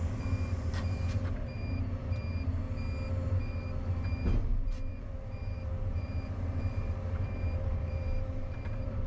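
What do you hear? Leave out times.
Caterpillar 335 excavator's engine running steadily, heard from inside the cab.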